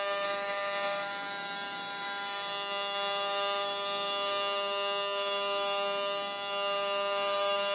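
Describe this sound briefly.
Welding arc on the aluminium snout of a transmission case.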